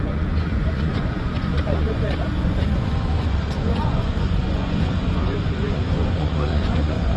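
Outdoor ambience: a steady low rumble with indistinct voices of people nearby.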